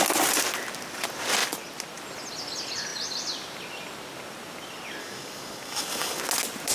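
Footsteps on the forest floor, a few steps near the start and again near the end. In the quiet between, a faint bird call of short high notes.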